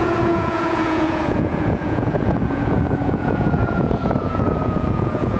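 Seibu 2000 series electric train running along the platform as it slows, with rumbling wheels on the rails and a motor whine that falls steadily in pitch.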